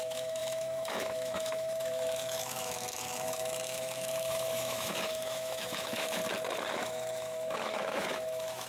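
Vacuum cleaner running with a steady motor whine while it sucks up crunchy debris, which crunches through it in several bursts, the strongest near the end.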